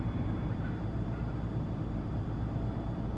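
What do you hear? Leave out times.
Steady background noise of a room, a low rumble with a hiss over it and no distinct events.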